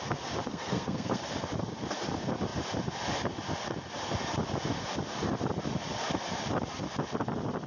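Running noise of a passenger train at speed, heard from inside a carriage at the window: a steady, dense rumble and rattle, with wind noise on the microphone.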